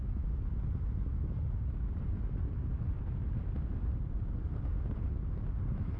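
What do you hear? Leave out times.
Loud, steady wind noise buffeting the microphone of a motorcycle being ridden, with no distinct engine note coming through.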